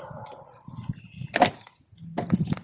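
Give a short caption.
Irregular light rattles and sharp clicks from a bicycle rolling over a paved road, with no motor running.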